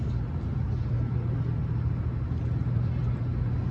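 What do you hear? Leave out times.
Low, steady engine rumble with road traffic noise.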